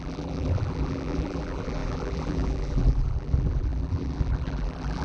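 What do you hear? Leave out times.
Whitewater rapids rushing and churning around a round river-rapids raft, heard close up, with wind buffeting the microphone.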